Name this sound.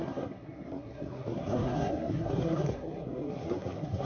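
train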